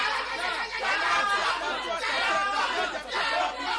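A man praying aloud with force in unbroken speech that the recogniser did not take for English.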